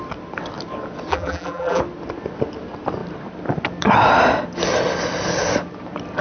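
Chewing and small wet mouth and finger-licking sounds of a man eating Carolina Reaper hot wings. About three and a half seconds in there is a loud, sudden burst of breath, followed by a hissing breath and another burst near the end, as he reacts to the pepper's heat.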